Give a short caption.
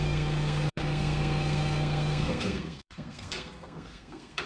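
Cylinder King honing machine running, its honing stones stroking up and down in a cylinder bore of an LS engine block with a steady deep hum and a few higher steady tones.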